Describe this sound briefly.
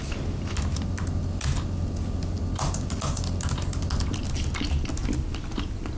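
Typing on a laptop keyboard: faint, irregular key clicks.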